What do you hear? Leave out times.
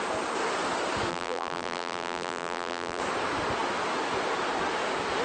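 Steady rush of cascading waterfall water.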